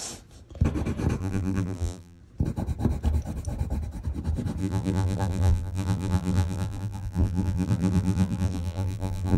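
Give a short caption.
Colored pencil shading on paper.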